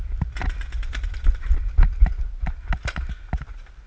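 Paintball shots: a quick, irregular string of sharp pops and knocks, densest in the middle and thinning near the end, over a low rumble.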